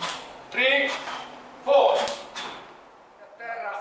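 A man calling out a drill cue ("sopra") about once a second, with sharp cracks or swishes alongside the calls, then a brief quieter stretch near the end.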